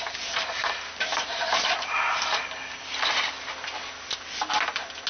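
Chimney inspection camera and its push rod scraping and rubbing irregularly against the creosote-coated brick walls of a fireplace flue as it is fed down the chimney, in uneven bursts for about three and a half seconds.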